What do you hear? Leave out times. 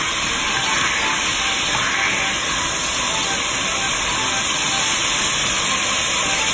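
Water sizzling and bubbling in a hot enamelled cast-iron Dutch oven as it deglazes the browned meat drippings to start a gravy.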